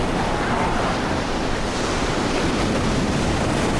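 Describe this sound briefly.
Whitewater rapids rushing and splashing close around a kayak as it runs a river rapid: a loud, steady roar of turbulent water.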